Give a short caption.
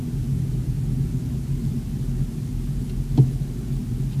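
Vehicle engine and tyres on snow, heard from inside the cabin as a steady low rumble while driving.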